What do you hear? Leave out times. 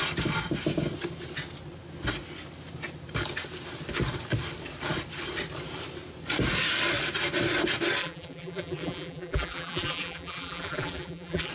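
Yeast bread dough being kneaded by hand in a wide shallow bowl: irregular rubbing and pressing, with dull thumps as the dough is pushed and folded against the bowl.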